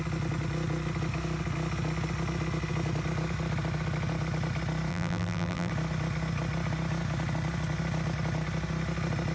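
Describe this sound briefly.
Motocross dirt bike being kick-started.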